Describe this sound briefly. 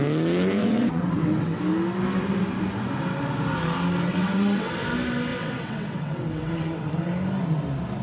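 Drift cars' engines revving and dropping again and again as the throttle is worked through the slide, the pitch swooping up and down.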